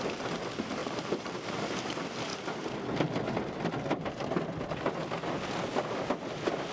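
Heavy wind-driven rain and hail pelting down: a steady dense rush with many sharp, irregular hits over it.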